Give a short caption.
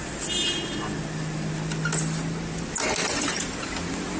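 Steady low hum of an idling engine.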